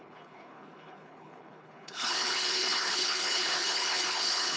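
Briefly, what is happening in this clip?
Drill press spinning a small abrasive bit to engine-turn swirls into an aluminum dash panel.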